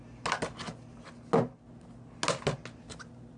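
Plastic Blu-ray cases being handled and set down on a table: a series of sharp clacks and knocks, the loudest about one and a half seconds in.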